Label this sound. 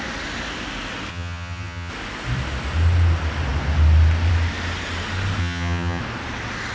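car traffic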